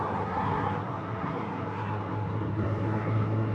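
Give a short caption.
A car driving, heard from inside the cabin.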